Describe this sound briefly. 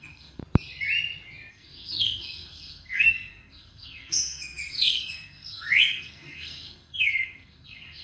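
Red-cowled cardinal (galo-de-campina) singing continuously.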